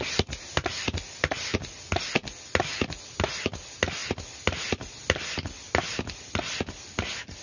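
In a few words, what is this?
inflatable toy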